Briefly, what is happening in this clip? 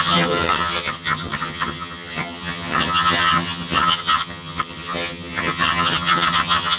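Mountain bike descending a rooty forest trail: tyres rumbling over dirt and roots, with the bike clattering and knocking over every bump in quick, irregular succession.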